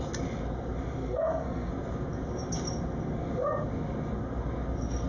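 A dog barking twice, single short barks about two seconds apart, over a steady background hum.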